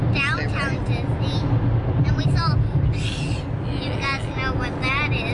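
Steady low rumble of a car's road and engine noise heard inside the cabin, with a young child talking in a high voice over it in short phrases.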